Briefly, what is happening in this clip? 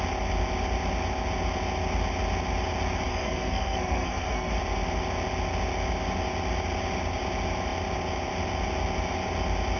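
Light aircraft's engine running at a steady cruise, a constant drone mixed with heavy wind rumble on the camera.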